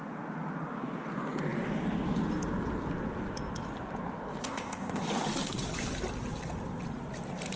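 A hooked fish splashing at the surface while being reeled in, in two spells, the second and strongest near the end, over a steady rumble of road traffic.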